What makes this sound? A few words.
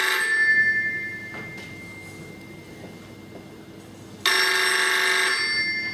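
telephone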